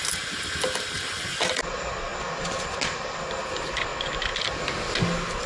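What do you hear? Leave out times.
Hard plastic RC truck parts and a screwdriver being handled by hand: scattered light clicks and taps.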